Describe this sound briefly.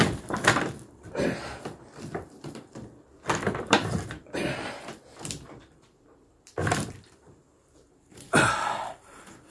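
Irregular knocks and thumps, some sharp and some dull, from large water-filled plastic bottles swinging on a wooden pole and a wooden stool taking a person's weight during weighted squats.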